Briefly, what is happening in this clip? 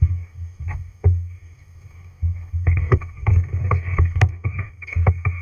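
Kayak paddles dipping and splashing, with sharp knocks and dripping water heard close on the kayak's plastic hull over a steady low rumble.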